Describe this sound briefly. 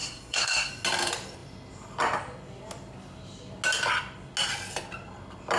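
A kitchen utensil knocking and clinking against a dish, about ten irregular strikes, each with a short ring.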